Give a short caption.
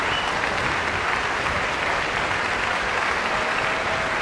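Large audience applauding steadily.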